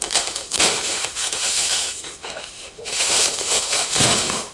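Plastic bag crinkling and rustling in irregular crackles as it is handled and pulled open, with one sharper crackle about a second in.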